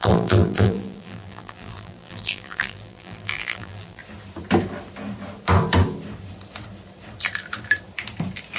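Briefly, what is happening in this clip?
A knife slicing through a rolled omelet on a cutting board.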